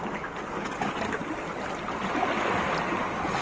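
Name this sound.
sea water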